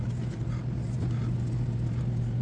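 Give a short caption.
Steady low machine hum from the running HVAC equipment, with a few light clicks and taps as the plastic cover of the UV light unit is fitted.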